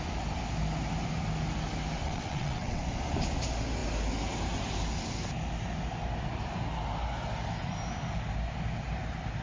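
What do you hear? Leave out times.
Diesel city buses running at the bays of a covered bus interchange.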